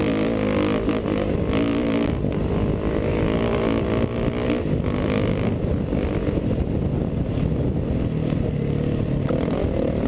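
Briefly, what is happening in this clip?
Four-stroke dirt bike engine running hard at race pace, its pitch rising and falling again and again as the rider works the throttle and shifts, with rough wind and chassis rattle on a helmet-mounted microphone.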